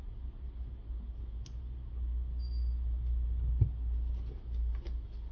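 Light handling sounds of a plastic opening pick worked under the edge of a Samsung Galaxy S23 Plus glass back, against strong, never-opened double-sided tape. A few small clicks and a brief high squeak about two and a half seconds in sit over a low steady rumble.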